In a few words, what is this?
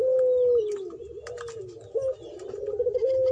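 dove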